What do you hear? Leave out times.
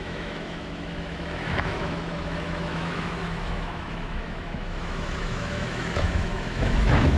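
Toyota RAV4 running under load, climbing slowly on all-wheel drive over a rocky, muddy off-road trail.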